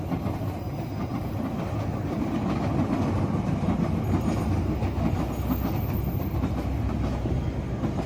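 Passenger train coaches rolling past close by, the wheels clattering steadily over the rail joints with a continuous rumble.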